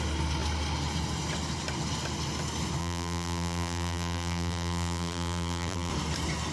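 Combine harvester's diesel engine running steadily under load while it cuts paddy: a continuous low drone with a mechanical hum above it.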